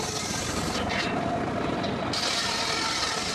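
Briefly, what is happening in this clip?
Homemade circular saw bench ripping dry acacia wood lengthwise: the machine runs steadily under the hiss of the blade cutting.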